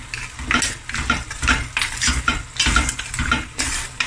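Wooden spoon stirring shell-on prawns and mussels in a stainless steel pot, making irregular clacks and scrapes several times a second.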